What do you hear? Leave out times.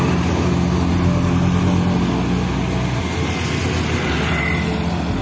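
Road traffic passing close by, mainly motorcycles and scooters with their engines running, plus tyre and road noise.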